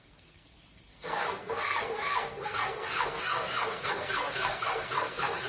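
Engine of a long-stored old tractor being cranked over without firing, a rasping, rhythmic churn of about four strokes a second that starts about a second in. It is only turned over to check that it is still sound, since running it dry would seize it.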